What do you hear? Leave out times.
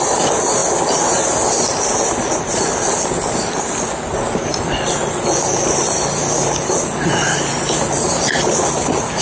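2018 RadRover fat-tyre e-bike rolling slowly over freshly mown grass: a steady noise of tyres and bike, with occasional sharp clicks and rattles.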